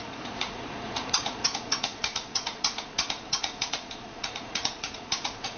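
A quick, uneven series of light clicks and taps, about three to four a second, stopping near the end.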